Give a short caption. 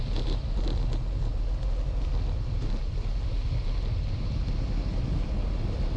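Wind buffeting an action camera's microphone while it moves along a road: a loud, steady low rumble with a hiss above it that swells now and then.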